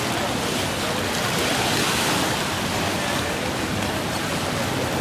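Steady rush and splash of churned sea water alongside a small motor boat, with wind on the microphone and a low engine hum underneath.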